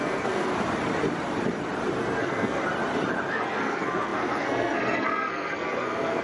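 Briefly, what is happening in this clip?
Roller coaster train running along its steel track.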